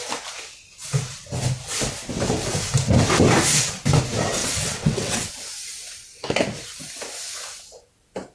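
Cardboard box and packed items being handled: irregular rustling and scraping with a few knocks, loudest a few seconds in, dying away near the end.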